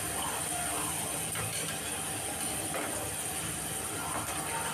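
Battered potato fries sizzling in hot oil in a deep pan, with a few sharp metal clinks and scrapes as a skimmer stirs them against the pan.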